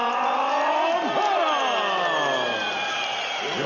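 Ring announcer drawing out a fighter's name in one long call, its pitch sliding slowly down over about three and a half seconds, with crowd noise beneath.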